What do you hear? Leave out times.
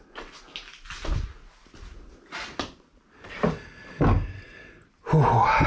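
Handling noise from a metal permanent-magnet EV motor rotor being moved and set down on a workbench: a string of knocks and thumps.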